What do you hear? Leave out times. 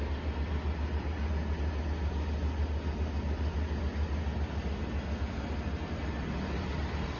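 Diesel express passenger train standing at the platform with its engine idling.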